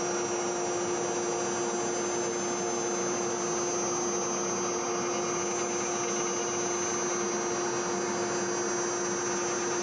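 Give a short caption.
Spindle of a 5-axis Legacy CNC router running steadily while its V-bit carves grooves into a poplar block, a steady high whine and a lower hum over the noise of the cut.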